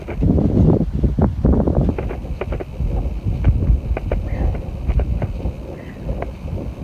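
Wind buffeting the microphone in uneven gusts, a low rumble that swells and drops, with a few faint clicks.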